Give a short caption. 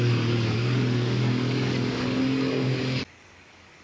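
Heavy truck engines running and revving as trucks wade through floodwater, with the rush of water over them.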